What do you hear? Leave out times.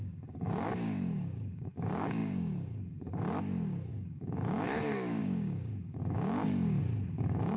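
Benda V4 500cc motorcycle engine being revved repeatedly while the bike stands still.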